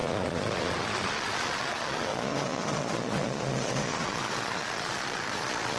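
Outboard engines of center-console boats running through the inlet, a steady low drone that steps up in pitch and grows louder about two seconds in and again near the end, with water wash and wind on the microphone.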